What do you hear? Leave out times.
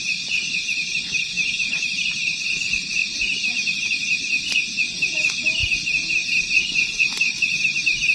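Night insects chirping in a dense, steady chorus, a fast even pulsing trill.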